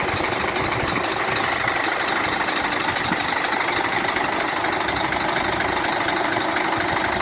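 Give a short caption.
Scania P 340 tipper truck's diesel engine idling steadily.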